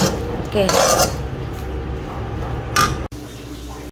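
A spatula scraping and stirring thick sorghum-flour halwa around a metal kadai, with sharp scrapes about a second in and again just before three seconds. The halwa is cooked down to a thick halwa texture.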